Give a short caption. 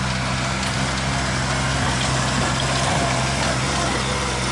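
Bobcat 463 skid-steer loader's diesel engine running steadily as the machine drives and works its snow bucket.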